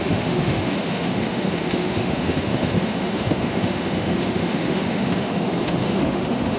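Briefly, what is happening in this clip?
Electric arc welding on steel plate: the arc gives a steady crackling hiss, with a few sharp pops scattered through it.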